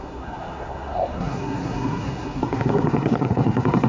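Men shouting in the street for the first second and a half, then the rotor of an AH-64 Apache attack helicopter passing overhead, building from a low hum into a loud, fast, even beating of the blades.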